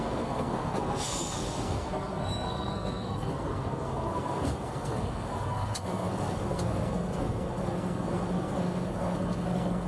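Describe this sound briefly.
Historic tram running along street track, heard from the cab: steady rolling noise with scattered clicks from the rails, and a low motor hum that comes and goes.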